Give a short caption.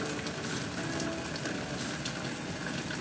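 Pot of tomatoes, mushrooms and kimchi sizzling steadily on the stove, cooking in its own juices without added water.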